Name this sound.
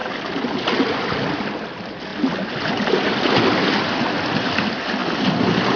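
ocean waves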